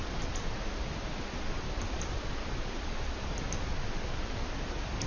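Computer mouse button clicking, a press and release in quick pairs about every second and a half, as the slides are stepped through. Underneath is a steady microphone hiss with a low hum.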